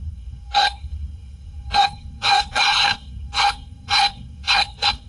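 Teknetics G2+ metal detector giving a run of short beeps, all at the same pitch, about nine of them starting half a second in, each time a 1945 Canadian Victory nickel is swept past its search coil.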